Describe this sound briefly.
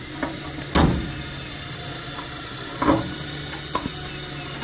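A vehicle engine running steadily while it drags an old tractor through brush on a chain.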